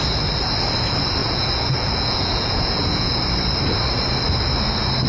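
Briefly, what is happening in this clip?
Crickets chirping in a steady high trill, with a low steady hum underneath. Scattered irregular clicks and knocks sound throughout.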